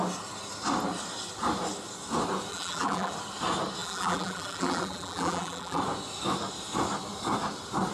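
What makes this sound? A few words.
steam locomotive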